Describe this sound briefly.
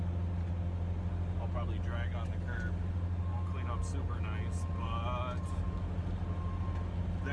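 Snowplow truck's engine running with a steady low drone, heard from inside the cab while the truck pushes snow with its front plow.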